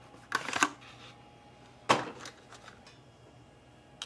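Small cardboard SSD retail box being opened by hand: a scrape and rustle about half a second in, then a sharp click about two seconds in and a few lighter clicks as the drive is taken out.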